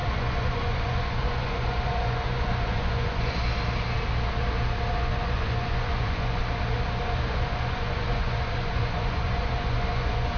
Changhua Station, Taiwan - station
From station hall to station platform, Zoom H4n+ Soundman OKM II
Changhua County, Taiwan, 8 October, 15:16